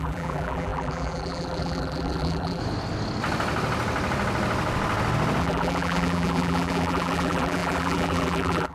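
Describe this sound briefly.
Steady low engine rumble.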